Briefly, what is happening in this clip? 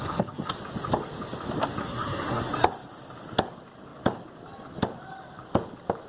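Butcher's cleaver chopping a dressed chicken into pieces on a wooden chopping block.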